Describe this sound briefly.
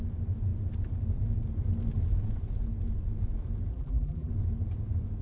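Honda Odyssey RB3 minivan driving along: a steady low rumble of road and engine noise.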